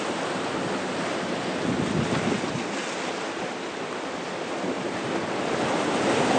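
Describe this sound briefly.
Atlantic surf breaking and washing in foam over shoreline rocks, a steady rush that swells and eases as each wave comes in.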